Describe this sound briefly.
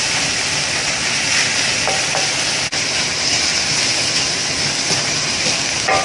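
Chopped onion and tomato paste sizzling in olive oil in a stainless steel frying pan. A wooden spoon stirs it, tapping and scraping against the pan now and then.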